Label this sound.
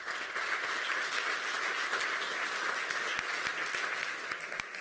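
audience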